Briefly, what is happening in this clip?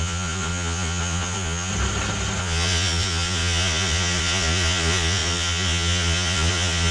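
Myford lathe running with a steady motor and drive hum while a drill held in the tailstock is fed into a spinning steel workpiece.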